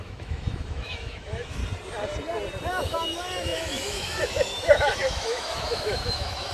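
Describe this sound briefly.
Electric ducted-fan model jets (Freewing F-22s) flying passes.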